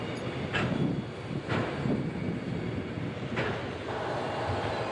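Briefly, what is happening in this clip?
CSX freight train's autorack cars rolling past close by, steel wheels clattering with a few sharp clanks over the rail joints.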